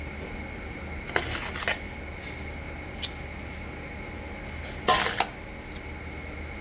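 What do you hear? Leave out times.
A metal spoon clanks against a large stainless steel bowl as cooked glass noodles are tossed and mixed.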